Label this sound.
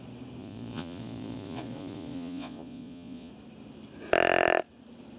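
deer call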